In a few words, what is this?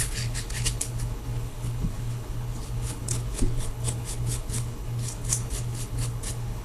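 sandpaper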